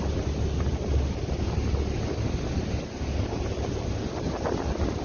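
Heavy wind buffeting the microphone on the open deck of a fast-moving boat: a loud, unsteady low rumble, over the rush of the boat's wake spray.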